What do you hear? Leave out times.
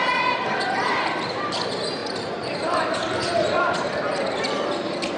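Basketball dribbled on a hardwood gym floor during live play, under a steady din of crowd voices and shouts echoing in the gym.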